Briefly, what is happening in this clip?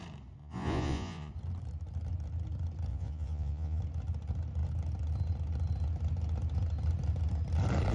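Drag-racing cars making an eighth-mile run, their engines revving hard under acceleration.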